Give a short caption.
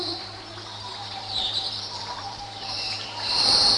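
Birds chirping in the forest.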